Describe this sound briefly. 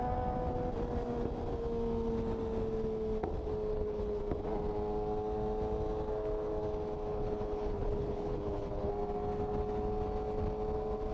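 Sport motorcycle engine running steadily at highway cruising speed, heard from the rider's seat over a bed of wind and road noise.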